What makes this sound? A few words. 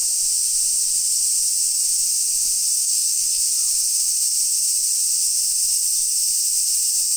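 cicada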